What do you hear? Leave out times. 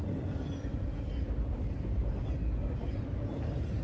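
Double-stack intermodal well cars of a CN freight train rolling past close by: a steady, loud rumble of steel wheels on rail with repeated clacks over the rail joints.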